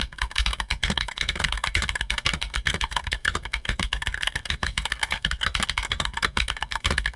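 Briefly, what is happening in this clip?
Continuous fast typing on an MK870 mechanical keyboard in its stock build, with a steel plate, plate-mounted stabilizers, JWK Black linear switches and DCX keycaps: a dense stream of keystrokes.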